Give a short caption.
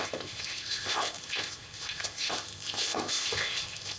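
A wooden spatula stirs thick, mashed rice-and-moong-dal pongal in a pressure cooker, making irregular soft scrapes and knocks against the side of the pot.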